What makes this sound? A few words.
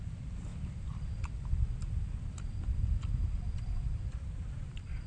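animal call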